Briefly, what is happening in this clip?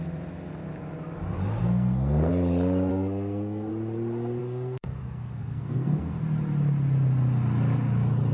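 Several cars driving hard through a curve one after another, their engines revving up and fading as each one passes. The pitch climbs steeply in a few strong pulls.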